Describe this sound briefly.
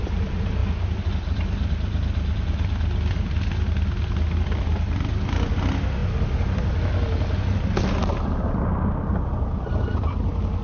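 ATV engine running as the quad is ridden, its note rising and falling.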